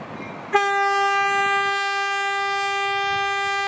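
A train horn blowing one long, steady note that starts abruptly under a second in, after a rushing noise.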